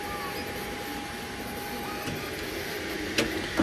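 Elegoo Neptune 4 Max 3D printer starting a print, running with a steady hum. Two sharp clicks come about half a second apart near the end.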